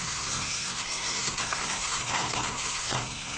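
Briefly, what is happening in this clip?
Battery-powered toy Thomas train engine running along plastic toy track.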